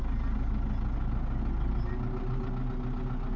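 Diesel engine of a Belarus tractor running, heard from inside its cab; a little after halfway through, the engine's note changes.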